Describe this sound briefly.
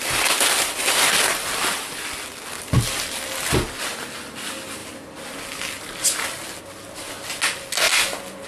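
Bubble wrap and plastic bag packaging crinkling and rustling as it is handled and peeled off hardback books.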